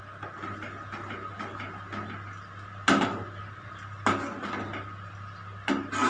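Steel ladle stirring thick tomato chutney in a kadhai, scraping and knocking against the pan: sharp knocks about three seconds in, again just after four seconds, and a cluster near the end.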